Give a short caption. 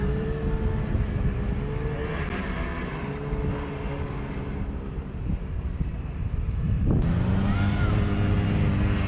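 Snowmobile engines running close by, idling and revved several times.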